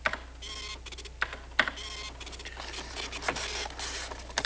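Keys tapped on a desktop printing calculator, its print mechanism chattering out in short bursts between the key clicks; the loudest burst comes near the end.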